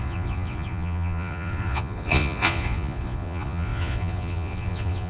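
A storm door and front door being opened: sharp latch and handle clicks about two seconds in, the second one loudest, over a low steady rumble.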